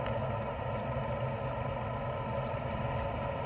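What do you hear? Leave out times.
Steady rush of wind over a bike-mounted camera's microphone, with tyre noise from a road bike rolling along.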